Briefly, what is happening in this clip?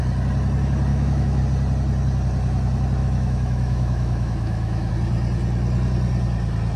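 Modified logging truck's engine running steadily at low revs.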